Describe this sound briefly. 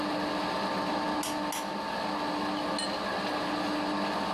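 Metal lathe running as it turns a steel part: a steady whine of several tones over a regular pulsing hum.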